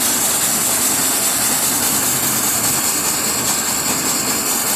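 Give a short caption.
Electric garlic-cracking machine running steadily while garlic bulbs are fed in and broken into cloves: an even motor hum with a continuous rushing hiss.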